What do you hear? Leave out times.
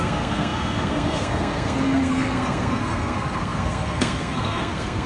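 Steady rumble of city street traffic, with faint whining tones that slowly fall in pitch and a couple of sharp clicks.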